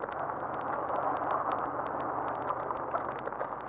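1978 Cadillac Seville San Remo convertible driving slowly: steady road and wind noise with many small crackles scattered through it.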